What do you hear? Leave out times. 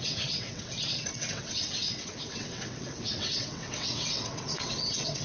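Puppies at play.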